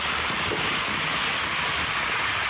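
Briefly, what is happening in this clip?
H0 scale model train, a Piko CD Railjet hauled by a Rh 1216 Taurus electric locomotive, running along the track.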